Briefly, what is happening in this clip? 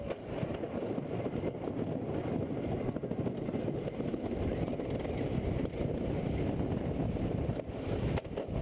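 Thunderhawk wooden roller coaster train running fast along its wooden track, a loud continuous rumble and rattle heard from the front seat with heavy wind rush on the microphone.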